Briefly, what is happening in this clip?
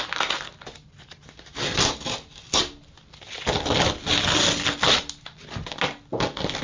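Masking tape being peeled off a foam board, ripping and crinkling.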